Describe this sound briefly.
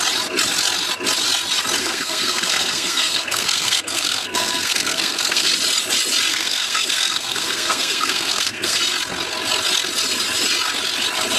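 A gouge cutting a wet elm blank spinning on a wood lathe: a steady hissing cut with the lathe's hum beneath it.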